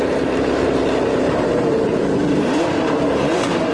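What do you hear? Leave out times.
Ford Cosworth DFV 3.0-litre V8 of a Tyrrell P34 running at a fast idle during warm-up, its pitch rising and falling in a steady rhythm as the throttle is worked.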